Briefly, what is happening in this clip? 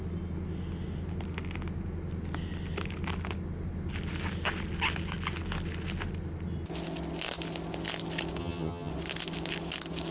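Plastic bubble wrap crinkling and crackling as hands pull a bubble-wrapped package open.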